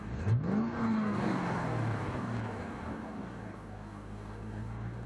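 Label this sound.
car engine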